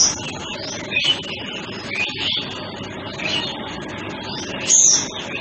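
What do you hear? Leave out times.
Bulbul chirping.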